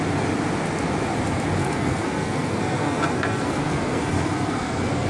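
Steady rushing background noise, with a few faint clicks and one small tap about three and a half seconds in as a plastic guard is fitted back onto a utility vehicle's front wheel knuckle.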